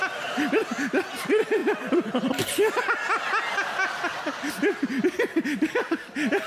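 Hearty, prolonged laughter: a man laughing hard in quick repeated ha-ha sounds, with an audience laughing along.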